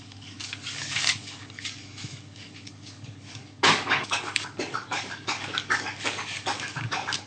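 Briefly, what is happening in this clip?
Scattered light taps and rustles of hands handling puff pastry and parchment paper on a metal baking tray, over a steady low hum.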